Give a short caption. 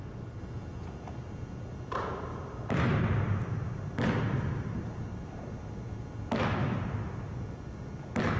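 Basketball bouncing on a hardwood gym floor.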